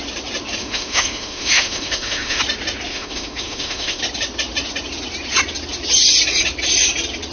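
Little egret chicks moving in their twig nest: faint, scattered scratchy rustles and clicks, with a louder hissing rustle about five and a half seconds in.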